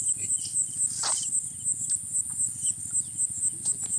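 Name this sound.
insect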